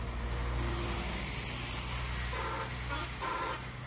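Large tour coach's diesel engine passing close by, a steady low drone that is loudest about a second in. Near the end come a few short toots.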